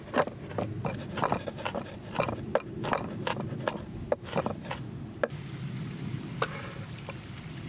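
A large curved-bladed knife chopping garlic on a wooden cutting board, a steady run of quick knocks about three a second that stops about five and a half seconds in. A couple of lighter knocks follow as the minced garlic is gathered into a wooden bowl.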